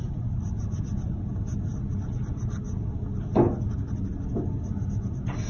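Colored pencil scratching on paper as the green stripes of a candy drawing are shaded in, over a steady low hum. A short sharp knock sounds a little past halfway, with a couple of fainter ticks after it.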